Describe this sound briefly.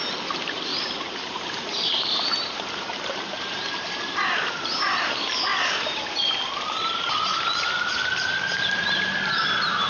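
Small songbirds calling and chirping over a steady outdoor hiss.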